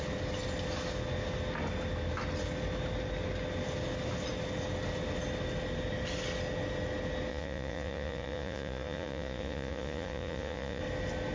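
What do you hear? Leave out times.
Steady noise of a building fire being fought: a constant engine-like drone with held tones, and a scattering of sharp cracks and clinks of breaking glass and falling debris.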